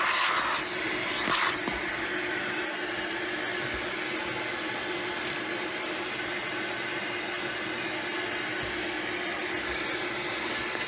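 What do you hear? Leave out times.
Rug Doctor carpet shampooer's vacuum motor running steadily with a constant hum.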